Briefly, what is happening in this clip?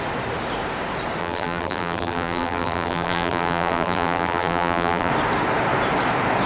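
Steady outdoor background noise, a broad hum like distant traffic or wind.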